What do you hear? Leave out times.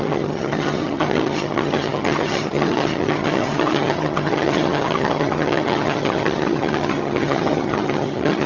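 Freight train cars rolling past at steady speed, wheels clicking over the rail joints in a continuous clatter.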